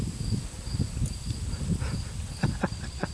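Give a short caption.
Bees buzzing in flight close to the microphone.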